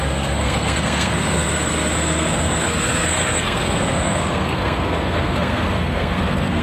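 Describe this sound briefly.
Engine and road noise heard from inside a moving truck's cab, steady throughout, with the engine note shifting briefly a couple of times.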